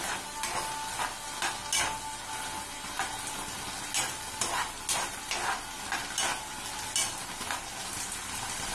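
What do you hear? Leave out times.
Chickpeas frying in a kadai on a gas flame.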